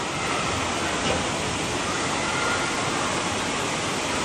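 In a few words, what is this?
start ledge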